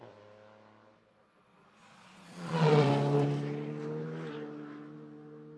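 Rally cars at full throttle. Just after the start an engine changes up a gear and fades away. About three seconds in a car passes close, loud, its pitch dropping as it goes by, and its engine then holds a steady note as it draws away.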